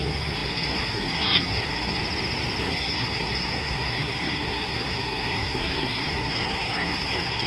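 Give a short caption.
Bush ambience: a steady high-pitched insect drone, with a few short bird chirps and trills scattered through it over a low background hum.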